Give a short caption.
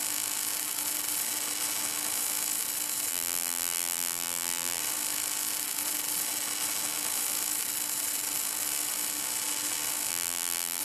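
Welding arc of an HK-11W automatic pipe welding tractor burning continuously on a pipe joint: a steady hiss with a constant hum under it and no breaks.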